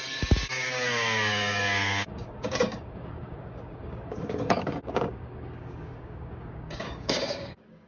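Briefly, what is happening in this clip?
Angle grinder with a cutting disc cutting sheet steel in long passes.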